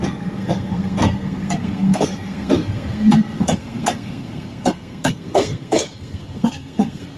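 Electric locomotive hauling double-deck passenger coaches past at speed. A steady hum from the locomotive stops about halfway through, and a run of sharp clacks, often in pairs, comes from the wheels crossing the rail joints.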